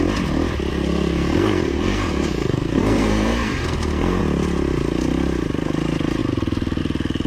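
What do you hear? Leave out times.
KTM 250 SX-F dirt bike's single-cylinder four-stroke engine running under load while being ridden off-road, heard close up from the bike. The revs rise and fall continually with the throttle.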